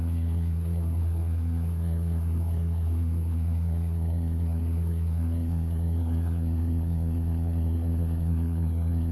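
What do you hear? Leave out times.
Cessna light aircraft's piston engine and propeller droning steadily in flight, heard from inside the cabin: a deep, even hum with a thin hiss of air above it.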